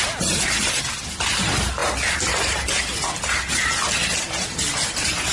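Rapid clattering and scraping of a dog's and a cat's claws and paws on a hard marble floor during a play fight, a dense run of sharp clicks and scuffs.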